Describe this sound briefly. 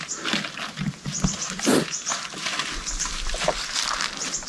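Dry leaves and twigs on the forest floor rustling and crackling as they are scraped and gathered by hand.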